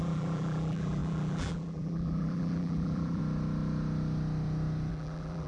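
A steady low mechanical hum, with a single click about one and a half seconds in.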